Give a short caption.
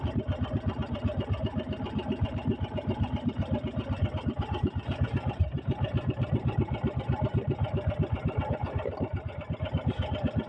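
Small fishing boat's engine running steadily, with a fast, even firing beat.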